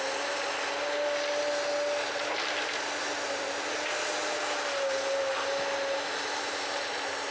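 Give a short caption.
Komatsu PC200LC hydraulic excavator's diesel engine running under load, with a hydraulic whine that wavers in pitch as the boom and bucket move.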